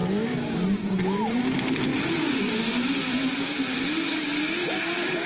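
Two sand drag vehicles launching off the line, engines revving hard with the pitch climbing and dipping as they pull away. A loud hiss builds over the engines from about two seconds in.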